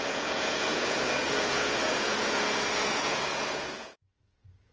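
Dyson DC40 upright ball vacuum cleaner running over carpet: a steady rush of air with a faint whine over it. It cuts off suddenly about four seconds in.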